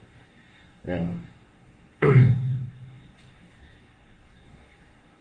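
Two short bursts of a person's voice, about a second and about two seconds in, the second louder, between them and after them only a faint steady hum.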